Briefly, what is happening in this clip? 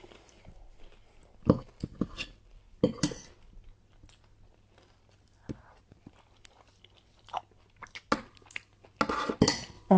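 Close-up eating sounds: crunchy chewing of toasted bread, with a fork and spoon clinking and scraping on a ceramic plate in irregular taps.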